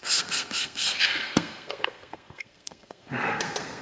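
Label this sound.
spray bottle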